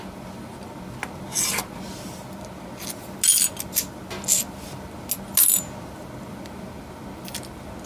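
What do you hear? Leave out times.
Small metal parts of a disassembled Abu Garcia Ambassadeur 1500C baitcasting reel clinking and clicking against each other and against metal parts dishes as they are handled, in scattered sharp taps, some ringing briefly.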